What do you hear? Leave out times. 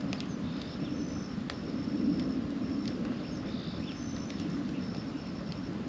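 Wood campfire burning in a stone fire ring, a steady low rush broken by a few sharp pops, with faint high chirping in the background.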